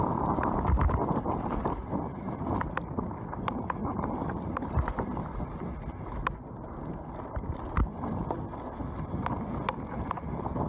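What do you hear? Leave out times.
YT Capra enduro mountain bike descending a dirt trail at speed: tyres rolling over dirt and stones under wind rushing over the camera microphone.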